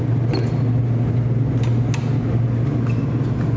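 Steady low machine hum from the kitchen equipment around a dough mixer and lit burner, with a few light clicks about half a second, two seconds and two and a quarter seconds in.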